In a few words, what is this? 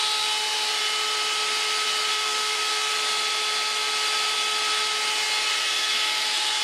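radiator fan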